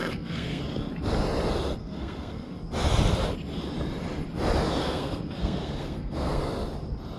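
A climber's heavy breathing, a quick, even run of breaths about one a second, out of breath from climbing the radio tower.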